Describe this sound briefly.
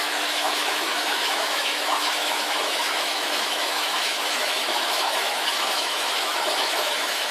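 Aquarium aeration and filter water, a steady rushing and bubbling of water with a faint constant hum underneath.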